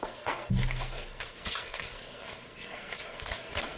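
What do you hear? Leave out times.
Tarot cards being shuffled and handled: a string of quick card flicks and snaps, with a few dull thumps on the table.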